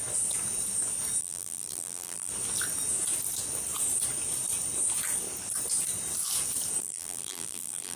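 Close-miked eating sounds: wet chewing, lip smacks and soft mouth clicks from people eating chicken biryani with their hands, coming irregularly and growing busier in the second half. A faint steady high-pitched whine runs underneath.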